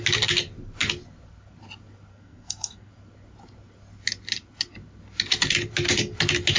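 Typing on a computer keyboard: a quick run of keystrokes, a few scattered keystrokes in the middle, then another quick run near the end.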